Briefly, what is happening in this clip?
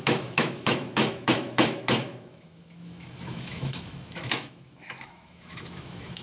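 A hammer striking a flathead screwdriver that is used as a chisel against the glued-in copper field coil of a vacuum cleaner motor held in a vise.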